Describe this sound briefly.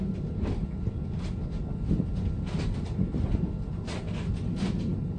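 Heidelberger Bergbahn funicular car running on its rails.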